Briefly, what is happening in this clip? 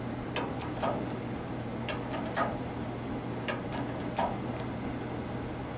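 Irregular sharp metal knocks and clicks from steel parts and clamps being handled, about eight in all.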